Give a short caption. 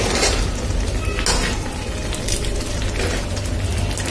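Thick pav bhaji simmering and sizzling in a metal kadai while a steel ladle stirs it.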